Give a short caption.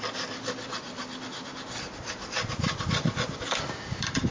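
Steel burnisher rubbing along the steel edge of an old Japanese saw-blade scraper, turning a new hook.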